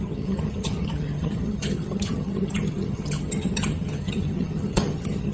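Metal fork clinking and scraping against a glass bowl of ramen noodles, an irregular scatter of light clicks over a steady low hum.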